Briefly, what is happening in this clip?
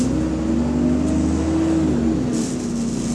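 Double-decker bus running, heard from inside the cabin.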